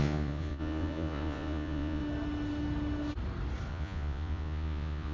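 Electric drive of a powered sliding stall gate running as the gate opens: a steady low hum with a steady whine that cuts off suddenly a little after two and a half seconds in.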